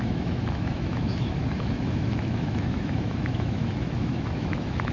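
Steady rain falling, a constant low rush with scattered drops ticking close by.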